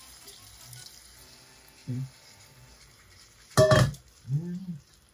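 Water poured from a metal bowl into a hot pan of curry chicken wings, a hiss and splash that dies away within the first second or so. About four seconds in comes a loud, ringing metallic clank, followed by a short low tone that rises and falls.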